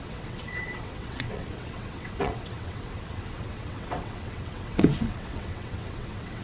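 A cat biting and tearing at fresh cat grass growing in a plastic tray: a few short, quiet crunches and snips, the loudest about four and a half seconds in, over a low steady hum.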